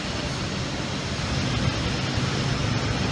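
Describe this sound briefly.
Fire truck's diesel engine running steadily at close range: a constant low hum under an even rush of noise.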